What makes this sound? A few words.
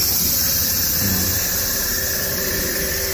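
cicada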